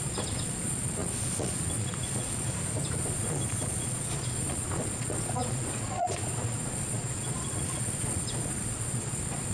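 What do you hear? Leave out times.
Chickens clucking faintly now and then.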